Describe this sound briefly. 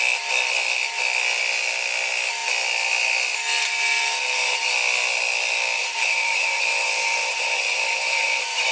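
Band saw running and cutting through a thick wooden block, a steady high whine with the rasp of the blade in the wood.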